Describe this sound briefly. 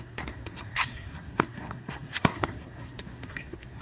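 Tennis balls being struck with rackets and bouncing on a hard court during a feeding drill: an irregular string of sharp pops and knocks, a dozen or so.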